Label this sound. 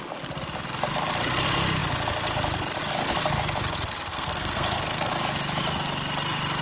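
engine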